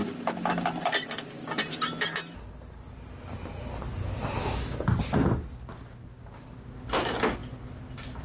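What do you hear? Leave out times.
Hand tools and a lever-operated manual tire bead breaker clanking and clinking on metal as a scooter tire is worked off its rim, a string of irregular sharp knocks and clinks.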